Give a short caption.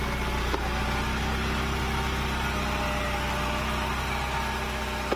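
Cold start of a 1985 Ferrari 308 GTSi Quattrovalvole's flat-plane-crank V8: the starter cranks briefly.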